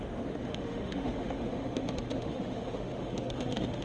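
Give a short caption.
HO-scale model streetcar running along its track: its small electric motor whirring steadily with a rumble of wheels on rail.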